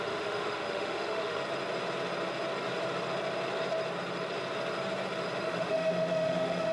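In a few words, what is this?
metal lathe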